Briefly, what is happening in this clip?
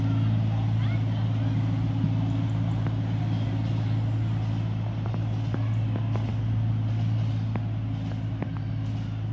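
Engine of the 10¼-inch gauge Alan Keef No. 54 'Densil' miniature railway locomotive running steadily as it hauls a train past.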